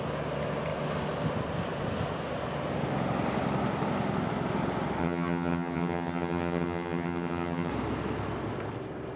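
Wind buffeting the microphone over open water, with the low steady hum of a passenger boat's engine underneath. The sound drops somewhat quieter near the end.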